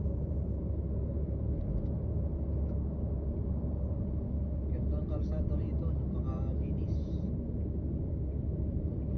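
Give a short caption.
Steady low road and engine rumble inside a vehicle's cabin while it drives at expressway speed.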